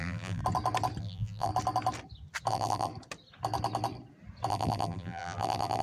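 Railway level-crossing warning bell ringing in short rapid-strike peals about once a second. A distant steady train horn, the Rp1 warning signal, joins near the end.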